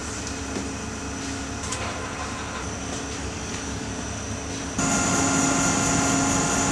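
Steady hum and noise of the seismic test rig's machinery, a low drone with several held tones, stepping up louder about four and a half seconds in.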